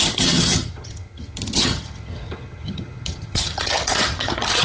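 Plastic wrapping crinkling and tearing as it is peeled by hand off an L.O.L. Surprise ball, in several short bursts, with a sharp click about three and a half seconds in.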